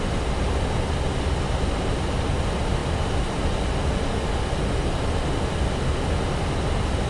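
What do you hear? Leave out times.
Airbus A320 cockpit noise on final approach: steady rushing airflow over the nose with a deep, even rumble underneath.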